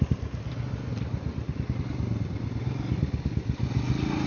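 Royal Enfield Himalayan's single-cylinder engine thumping as the motorcycle rides over gravel toward the listener. It grows louder and rises in pitch near the end.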